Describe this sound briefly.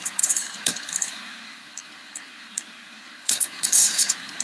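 Typing on a computer keyboard: irregular runs of quick keystrokes.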